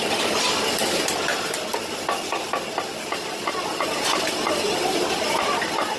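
Steel Chinese cleaver chopping poached chicken on a wooden chopping board: a run of sharp, irregular knocks, about three a second, over background hubbub.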